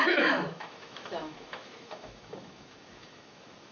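A person coughing, a short, loud burst under a second long, followed by a quiet spoken word.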